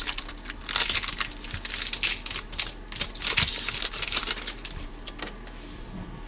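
Foil booster-pack wrapper crinkling and tearing as a Pokémon card pack is opened by hand, a dense crackle that dies down about five seconds in, leaving the softer sound of the cards being handled.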